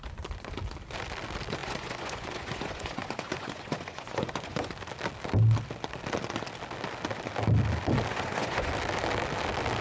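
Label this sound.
rain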